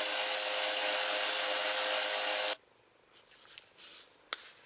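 Combination belt and disc sander grinding a steel bolt against its sanding disc: a steady grinding hiss over the motor's hum. It stops abruptly about two and a half seconds in, leaving only faint handling sounds and a small click.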